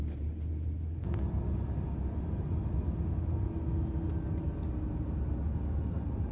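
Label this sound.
bus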